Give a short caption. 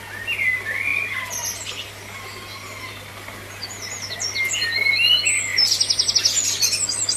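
Birdsong: several birds chirping, with fast trills in two spells that are the loudest moments. A faint steady low hum runs underneath.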